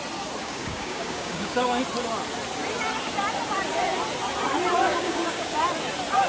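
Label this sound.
waterfall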